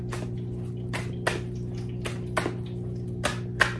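A deck of tarot cards being shuffled by hand: about a dozen short, irregular clicks and slaps of cards against each other, roughly three a second, over a steady low electrical hum.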